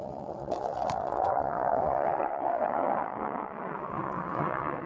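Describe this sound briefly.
Airplane passing overhead.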